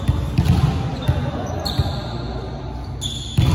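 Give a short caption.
Volleyball rally on an indoor court: a series of sharp smacks as the ball is served, passed, set and hit, echoing in the hall.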